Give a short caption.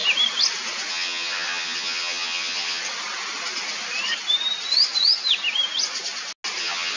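Oriental magpie-robin singing.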